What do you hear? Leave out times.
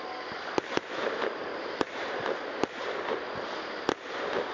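Aerial fireworks bursting: a steady run of sharp bangs and crackles over a continuous noisy background.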